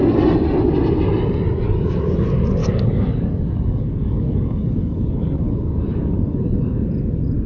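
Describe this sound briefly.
Airshow aircraft flying past overhead.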